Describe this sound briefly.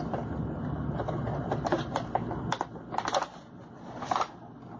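A cardboard Funko Pop box being opened and its clear plastic insert pulled out and handled: irregular crinkling, scraping and sharp clicks of thin plastic and cardboard.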